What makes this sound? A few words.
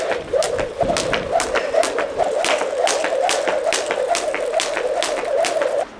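jump rope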